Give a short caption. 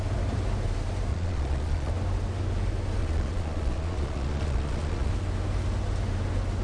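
New Holland TR70 combine's gasoline V8 engine running steadily under harvesting load, with the threshing machinery, heard from inside the cab while it combines corn.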